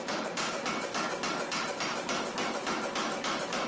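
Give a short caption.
A restored 1929 Nazel 2B pneumatic power hammer pounding a hot Damascus steel billet in rapid, evenly spaced blows.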